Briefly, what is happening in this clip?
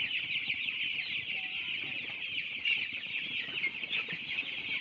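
A large flock of young chicks peeping nonstop: many short, high, falling peeps overlapping into a dense, steady chorus.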